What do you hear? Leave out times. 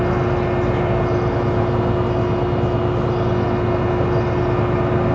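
Tour boat's engine running at a steady drone, with a constant hum and an even rushing noise of wind and water over it.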